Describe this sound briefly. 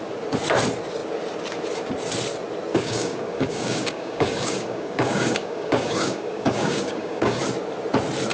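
A denim strop on a narrow board rubbed back and forth along a machete's edge.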